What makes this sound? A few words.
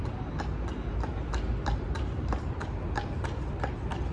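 horse hooves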